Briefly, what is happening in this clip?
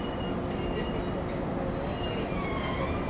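JR 115-series electric multiple unit in motion, heard from on board: a steady rumble of wheels and running gear with a constant hum.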